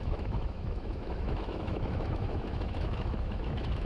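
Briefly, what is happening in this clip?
Wind buffeting the microphone of a camera on a mountain bike descending fast.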